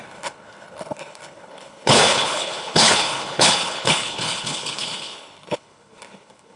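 A loaded barbell with bumper plates is dropped from overhead onto rubber gym flooring. One heavy impact about two seconds in is followed by a series of smaller thuds as it bounces, dying away over about three seconds.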